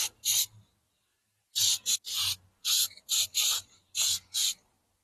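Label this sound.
spray can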